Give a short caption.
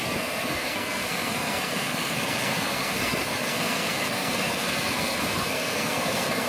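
Ocean surf breaking and washing up the beach, a steady rushing noise.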